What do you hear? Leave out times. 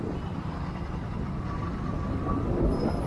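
Busy town road traffic heard from a moving two-wheeler: a steady low rumble of engines, tyres and wind, with vehicle horns honking now and then.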